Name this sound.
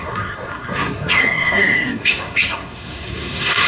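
rooster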